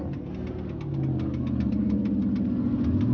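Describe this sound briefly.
Cars spinning donuts: engines revving up and down in repeated swells over continuous tyre squeal, loudest in several surges as the cars pass close.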